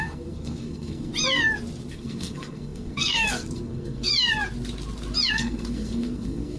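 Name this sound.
kitten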